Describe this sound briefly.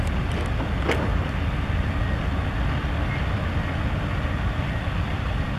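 Steady low rumble of outdoor background noise.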